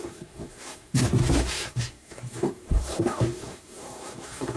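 Hands smoothing cloth and an electric iron sliding over a cotton shirt on a cloth-covered table, giving rustles and several soft knocks and brushes at irregular moments.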